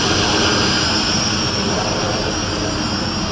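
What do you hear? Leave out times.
Hubsan H502E quadcopter's small electric motors and propellers whining in flight.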